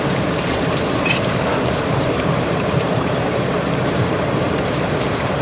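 A steady low background rush. Over it come a few faint clicks and, near the end, one sharp click as a knife probes the flesh of an opened giant pearl mussel against its shell.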